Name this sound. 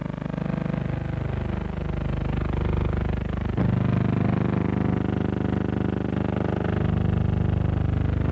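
car engine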